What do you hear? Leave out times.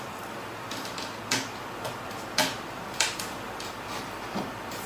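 Spoon and fork clinking against a dinner plate while eating.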